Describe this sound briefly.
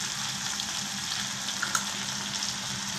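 Chopped onions and tomato sizzling in hot oil in a wok as they are sautéed, with a steady hiss.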